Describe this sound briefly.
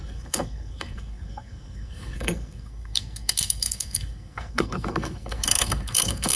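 A 3/8-inch ratchet and socket clicking as it tightens the car battery's terminal clamps.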